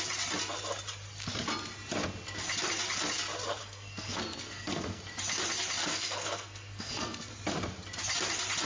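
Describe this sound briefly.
Automatic screw counting and packing machine running: screws rattle and clink continuously along its vibrating feed chute and drop past the counting sensor, over a steady low hum.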